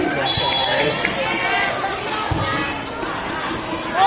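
Spectators and players at an outdoor volleyball match talking and calling out together, a loose mix of voices, with a few sharp knocks. The voices grow quieter in the second half.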